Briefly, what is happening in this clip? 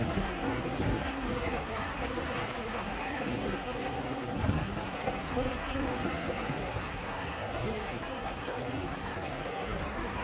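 Road vehicle driving along at speed: a steady rumble of tyre and engine noise with a steady hum.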